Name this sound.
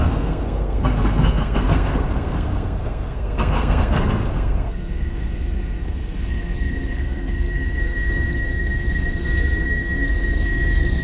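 train wheels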